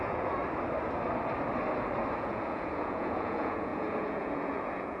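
Boeing 747's four jet engines sounding as a steady rumble as the airliner passes low on approach to land, easing off slightly near the end.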